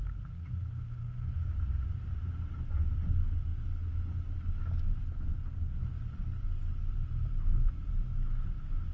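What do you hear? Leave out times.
2017 Nissan Armada SUV driving slowly over a dirt off-road trail, heard from a camera mounted low on its body by the front wheel: a loud, uneven low rumble from the vehicle and its tyres on dirt, with a few short knocks.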